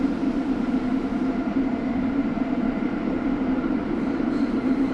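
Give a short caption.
Running sound of a Saitama Railway 2000 series subway train with Mitsubishi IGBT-VVVF drive, heard from inside the car in a tunnel: a steady rumble of wheels and motors with a faint even whine.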